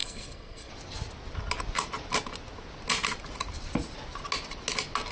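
Irregular light clicks and taps of small plastic parts and a plug being handled, starting about one and a half seconds in: a device being plugged into the USB port of a home-built power supply to test it.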